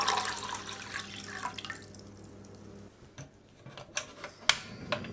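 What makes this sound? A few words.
pouring water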